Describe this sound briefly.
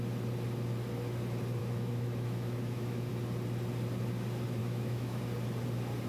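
Cessna U206F's six-cylinder Continental IO-520 engine and propeller running steadily at high power in the takeoff climb, heard inside the cabin.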